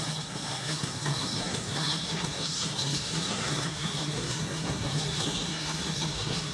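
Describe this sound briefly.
GWR 57xx class 0-6-0 pannier tank steam locomotive running past under steam with a carriage: a steady, loud rush of exhaust and hiss mixed with the rattle of wheels on the rails.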